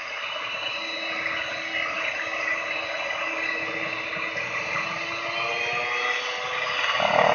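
Electric hand mixer running steadily, its twin beaters whipping cream and chocolate flavouring in a bowl with a constant motor whir, a little louder near the end.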